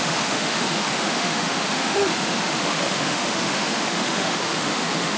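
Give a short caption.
A steep mountain cascade: white water rushing over rocks and logs close by, a steady, loud, unbroken rush of water.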